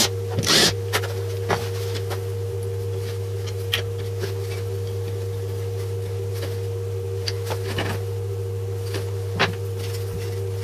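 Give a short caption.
Wooden jig parts being handled and fitted together on a workbench, with several loud bursts of rubbing and scraping noise.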